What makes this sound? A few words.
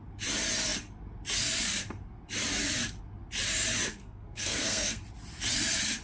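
servo motor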